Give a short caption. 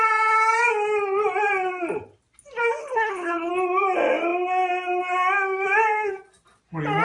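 A husky howling.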